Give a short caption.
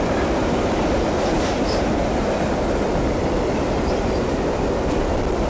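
A freight train of two electric locomotives hauling hopper wagons passes close by.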